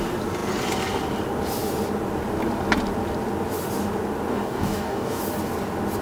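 Steady road and tyre noise heard inside the cabin of a 2017 Tesla Model S, an electric car with no engine sound, driving slowly at about 35–40 km/h. A single faint click comes about halfway through.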